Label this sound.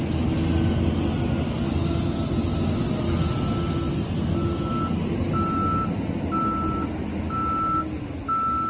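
reversing alarm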